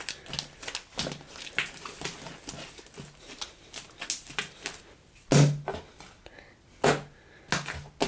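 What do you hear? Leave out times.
Slime being kneaded and stretched by hand: irregular sticky clicks, pops and squelches.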